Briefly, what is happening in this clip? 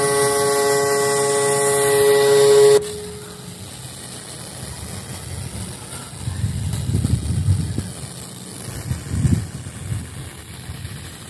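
Pressure washer rinsing cleaning foam off motorcycle parts: a steady motor-and-pump whine with the hiss of the water jet.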